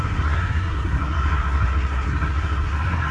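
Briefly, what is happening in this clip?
Harley-Davidson Sportster S's liquid-cooled V-twin running under way at low speed.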